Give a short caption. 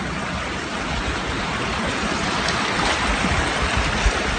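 Mountain stream running over rocks.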